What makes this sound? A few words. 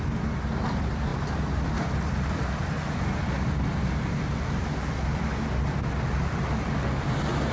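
ship engine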